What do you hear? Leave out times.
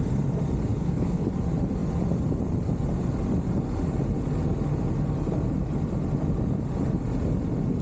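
Steady running noise of a moving vehicle, a low even rumble with some wind noise and no change in pitch.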